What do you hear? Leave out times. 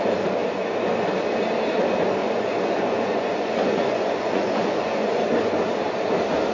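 Tosaden tram heard from inside the driver's cab as it runs along the track.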